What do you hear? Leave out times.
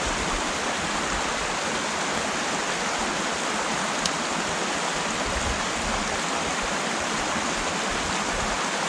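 Small woodland brook running.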